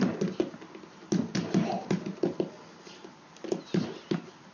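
Hands working play dough on a tiled tabletop: irregular clusters of short taps and clicks as the dough is pressed and handled.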